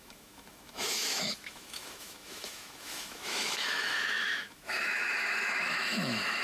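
A man's heavy breathing: a sharp breath, then another, then a long drawn-out sigh through the nose that slowly fades, with a short low falling grunt in the middle of it.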